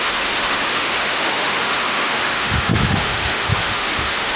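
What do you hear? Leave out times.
Heavy rain falling steadily.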